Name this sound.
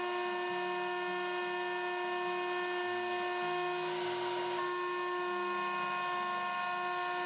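CNC router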